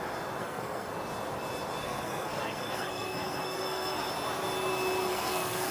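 Distant electric RC model plane, a Durafly T-28, flying at full throttle: a steady hum of its motor and propeller that grows slightly louder, with a faint steady tone joining in about halfway through.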